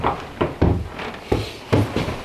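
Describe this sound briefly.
Wooden cabin door being opened and a person in boots stepping in: a string of irregular knocks and dull thumps.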